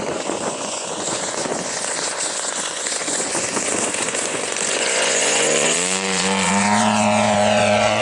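Two-stroke 85cc gas engine of a large Hangar 9 Sukhoi RC aerobatic plane, rough and noisy at first, then rising in pitch and growing loud as the plane passes close and the revs climb, then holding a steady high-revving drone.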